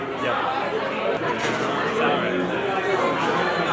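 Indistinct chatter of many people talking at once around a bar, with no single voice standing out.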